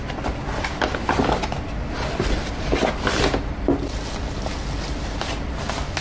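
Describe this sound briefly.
Paper shipping bag being handled and opened by hand: rustling, crinkling and tearing of paper.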